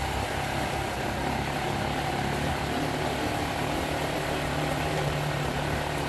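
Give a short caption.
Motorcycle engine running at a steady pace, with wind and road noise from riding over a cobblestone road.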